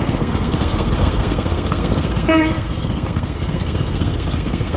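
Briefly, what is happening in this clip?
Steady low rumble with a loud horn over it.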